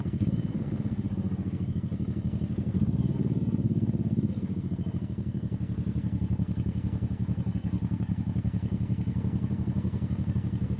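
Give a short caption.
Motorcycle engine running.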